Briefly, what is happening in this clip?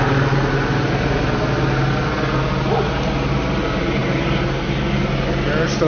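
Police helicopter hovering overhead: a steady, low rotor drone that does not change.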